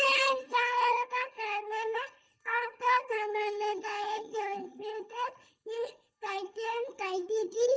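A young girl singing a tune in a high voice, with several long held notes.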